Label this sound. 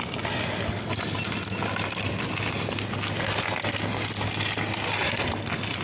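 bicycle tyres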